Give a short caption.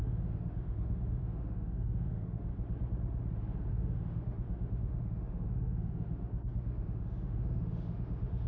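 Steam-hauled train working through a railway yard: a loud, steady low rumble.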